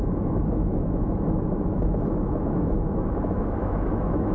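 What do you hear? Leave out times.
Car driving: a loud, steady low rumble that holds at the same level without change.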